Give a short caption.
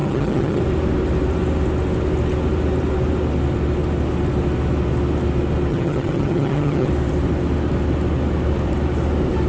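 Sherp amphibious ATV's diesel engine running steadily, heard from inside its cab: a constant deep drone with one held tone above it.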